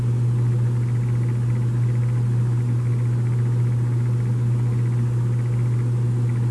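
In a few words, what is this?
hum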